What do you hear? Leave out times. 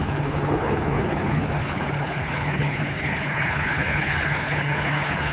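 Steady airport apron noise of aircraft and ground equipment running, with a low steady hum through most of it.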